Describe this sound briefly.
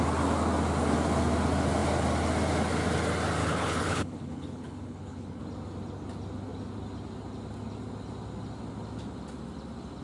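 Hino 500 FM tractor unit's diesel engine running under load as it hauls a heavy trailer up the climb close by, with tyre noise.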